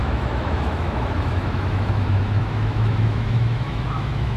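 Steady street ambience dominated by a continuous low rumble like passing traffic, with a general hiss of the surroundings.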